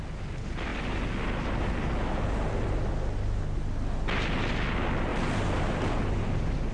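Naval bombardment: a dense, continuous rumble of ship's gunfire and shell bursts. It grows fuller about half a second in and again about four seconds in.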